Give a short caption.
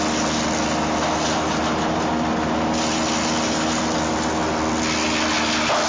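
Diesel engine of a double-inlet wood crusher running steadily under load while branches are fed in and shredded, a rough grinding, crackling noise over the engine's steady hum.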